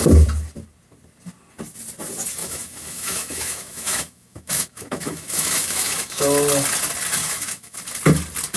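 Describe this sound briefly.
Plastic bagging and cardboard packaging being rustled, crinkled and pulled off a dehumidifier as it is unpacked, in stops and starts.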